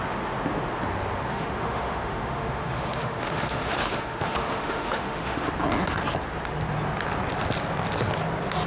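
Rustling and crinkling as a cloth muslin bag and then a cardboard snack-bar box are handled and opened close to a clip-on microphone, with small clicks and taps scattered through.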